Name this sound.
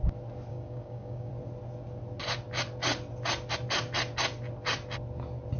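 spray can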